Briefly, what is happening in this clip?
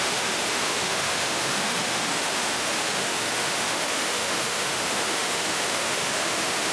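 Mountain torrent rushing and churning over boulders through a narrow rock gorge.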